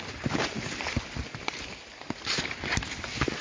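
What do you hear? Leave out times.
Footsteps on soil and the rustle of maize leaves brushing past someone walking along a row of corn, with many irregular sharp knocks.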